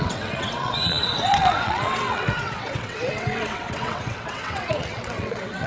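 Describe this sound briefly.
Basketball game in a large gym: a ball dribbling on hardwood, with players and spectators calling out over echoing crowd chatter.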